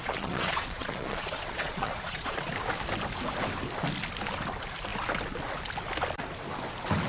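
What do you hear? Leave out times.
Water splashing and lapping around a stand-up paddleboard, with wind buffeting the microphone.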